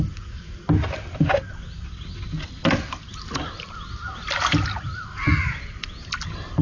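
Rainwater being bailed out of a wooden canoe with a plastic bowl: repeated irregular scoops and splashes of water, the loudest about three seconds in. Birds call in the background.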